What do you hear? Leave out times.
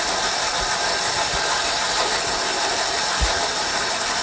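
Clockwork mechanism of a Schuco Flic 4520 wind-up traffic-policeman toy running, a steady whirr as the figure turns and moves its arms, with a few single clicks.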